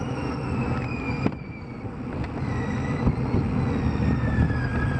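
Road bike rolling on asphalt with wind buffeting the microphone, a steady rumble of tyre and road noise, and a faint whine that slides slowly down in pitch as the bike slows. A single sharp click comes about one and a half seconds in.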